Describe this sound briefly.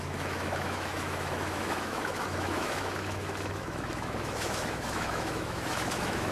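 Homemade 48-volt Newman-type electric outboard motor running under heavy load, its propeller churning water over a steady low motor hum.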